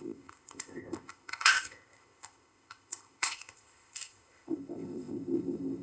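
Scissors snipping a gelatin sheet into small pieces: a handful of separate, sharp snips, the loudest about two seconds and three and a half seconds in.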